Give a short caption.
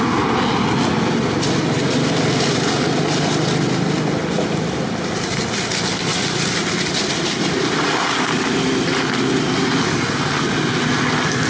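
Steady outdoor background noise.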